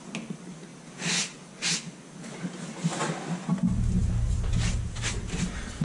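Handling noises on a work mat: short rustles and breathy puffs, a low rumble as things are moved, and one sharp knock about five and a half seconds in as a cordless Dremel rotary tool is picked up. The tool is not running.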